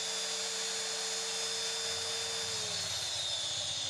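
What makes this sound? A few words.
marble cutter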